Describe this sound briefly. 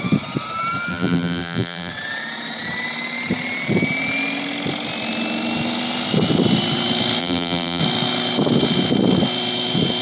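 JetRanger helicopter spooling up.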